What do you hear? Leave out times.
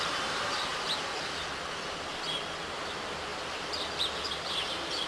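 Small birds chirping in short, repeated calls over a steady outdoor background hum with a low rumble.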